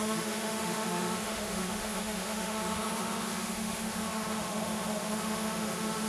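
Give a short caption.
Xiaomi Mi Drone quadcopter's motors and propellers buzzing steadily in flight, an insect-like whine whose pitch wavers only slightly.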